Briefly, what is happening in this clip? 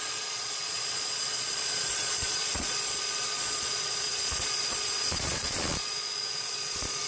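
Evolution S380CPS steel chop saw running at speed with a steady high whine while its blade cuts through 3-inch steel angle iron.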